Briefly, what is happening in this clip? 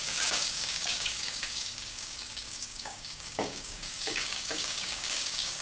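Sliced red onion and ginger sizzling in hot cooking oil in a wok, starting suddenly as they drop into the oil and carrying on as a steady hiss. A wooden slotted spatula stirs them, with a few short knocks and scrapes against the pan.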